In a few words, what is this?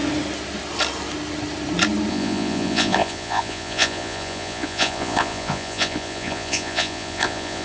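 clicks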